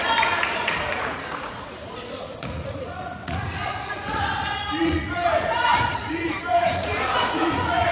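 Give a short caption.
Basketball dribbled on a hardwood gym floor during play, with spectators' voices and shouts echoing in the gym.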